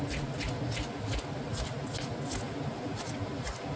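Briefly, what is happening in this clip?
Kitchen knife dicing cucumber on a wooden cutting board.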